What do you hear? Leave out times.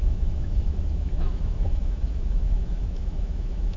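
Low, steady rumble of a car's road and engine noise heard inside the moving cabin.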